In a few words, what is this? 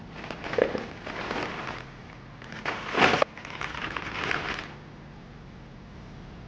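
plastic bag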